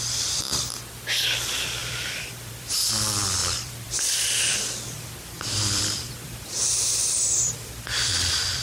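A girl's soft snoring and breathing: about six slow breaths a second or so apart, faint, one of them with a low buzzing snore.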